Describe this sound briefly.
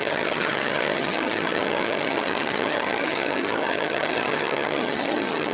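Coal train's gondola cars rolling past at steady speed: a steady, loud rumble of steel wheels on the rails.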